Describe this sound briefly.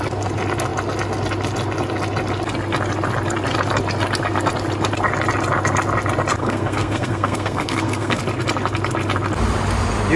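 Pork rib stew bubbling as it simmers in a pan, with a fine, steady crackle of bursting bubbles over a constant low hum.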